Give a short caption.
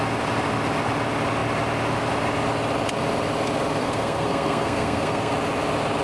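Piper Arrow's single piston engine and propeller running steadily in flight, heard inside the cabin as an even drone.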